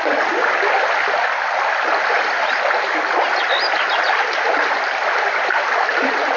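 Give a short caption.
Shallow brook flowing over stones, a steady rushing with small bubbling notes.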